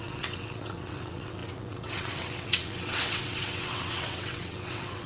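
A person chewing a mouthful of grilled chicken sandwich close to the microphone, with small wet clicks, over a steady low hum. Partway through comes a brief rustle of a paper napkin wiping the mouth.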